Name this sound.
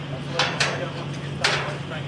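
excavator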